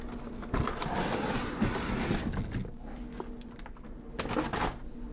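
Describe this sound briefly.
Cardboard retail box being handled and opened: scattered taps, knocks and rustles as the outer sleeve comes off and the plastic inner tray is set down.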